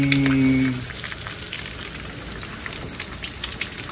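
Eggs frying in a pan on a gas stove, crackling with quick, irregular little pops. A low hum opens the first second.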